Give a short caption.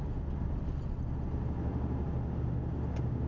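Semi truck engine and road noise heard inside the cab while cruising on the highway: a steady low drone.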